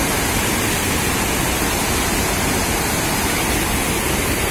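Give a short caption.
Water pouring over a dam's overflowing spillway and rushing down a rocky channel, a steady, unbroken rush of white water.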